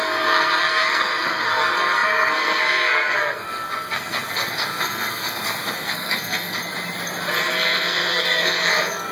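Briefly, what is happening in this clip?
Steam whistle of Nickel Plate Road 765, a 2-8-4 Berkshire steam locomotive, blowing as it pulls out with its train.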